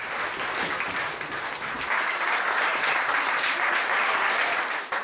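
Small audience clapping in applause, growing louder about two seconds in.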